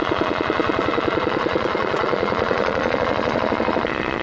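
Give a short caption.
A small walk-behind power tiller, about 25 years old, with its engine running in an even, rapid chug.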